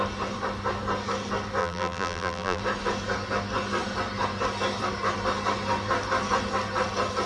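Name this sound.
steam locomotive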